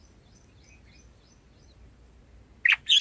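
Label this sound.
bulbul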